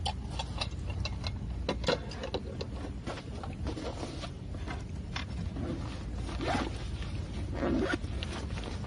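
Sharp clicks and knocks of metal gear handled on a wooden board, loudest twice about one and a half seconds in, then the zipper of a soft insulated bag pulled open in a couple of longer strokes near the end. A steady low rumble sits underneath.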